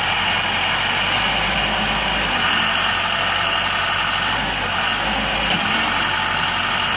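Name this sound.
backhoe engine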